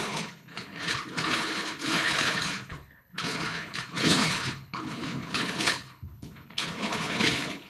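Toy vehicle's geared motor whirring in a series of bursts of a second or two each, with short breaks between, as the toy is pushed along and revved.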